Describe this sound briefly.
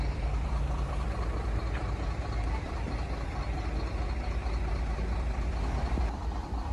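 Truck engines running at idle: a steady low rumble with a low hum, changing in character a few times.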